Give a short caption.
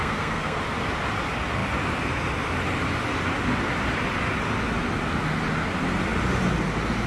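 Road traffic: cars driving along a multi-lane street.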